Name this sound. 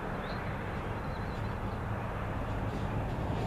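diesel locomotive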